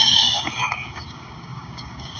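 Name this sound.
breathing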